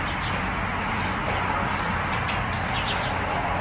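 Steady outdoor background noise, a low rumble under a hiss, with a few faint short bird chirps.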